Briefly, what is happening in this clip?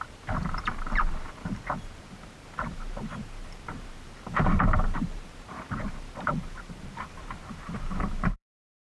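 Choppy water slapping against the plastic hull of a Hurricane Skimmer 140 fishing kayak, with irregular knocks and splashes as a bass is brought alongside and netted.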